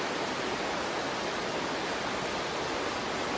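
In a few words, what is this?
outdoor ambience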